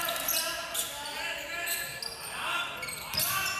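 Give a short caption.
Indoor basketball game: a basketball bouncing on the hardwood court, sneakers squeaking and players' voices calling out, echoing in a large hall.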